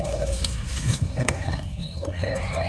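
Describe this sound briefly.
Birds calling.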